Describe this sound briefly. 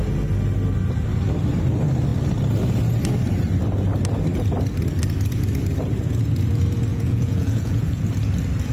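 A column of motorcycles, a mix of cruisers and sport bikes, riding slowly past one after another. Their engines run in a continuous low drone, rising and falling in pitch as individual bikes pass.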